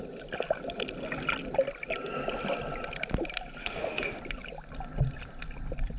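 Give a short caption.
Underwater sound through a submerged GoPro Hero 7 Black over a shallow reef: water sloshing and gurgling, with many sharp clicks and crackles throughout.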